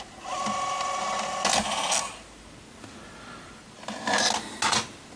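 Sony Video Walkman's Video8 tape mechanism running its small motor for about a second to eject the cassette, ending in a loud clunk; a few sharp clicks follow near the end as the cassette lid comes up.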